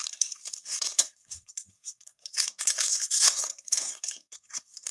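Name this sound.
foil wrapper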